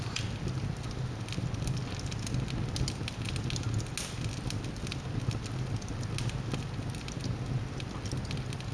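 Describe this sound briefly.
Wood logs burning in a fireplace, crackling with irregular sharp pops over a low steady rumble.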